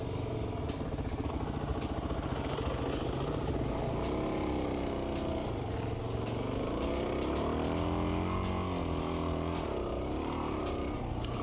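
Suzuki DR-Z400S single-cylinder four-stroke engine running under way, its revs rising and falling several times as the rider works the throttle, with wind rumble on the microphone.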